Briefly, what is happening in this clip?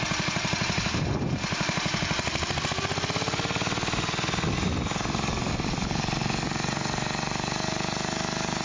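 1947 Clifford Mk1 two-wheeled tractor's air-cooled single-cylinder J.A.P. engine running under load while pulling a plough through soil, a rapid steady chugging.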